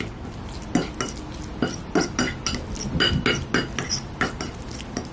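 Metal fork stirring and mashing flaked sardines in a bowl. Its tines clink irregularly against the bowl, two or three times a second, from about a second in.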